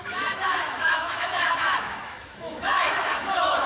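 A crowd of many voices chattering and shouting together, swelling into louder group shouts about two and a half seconds in.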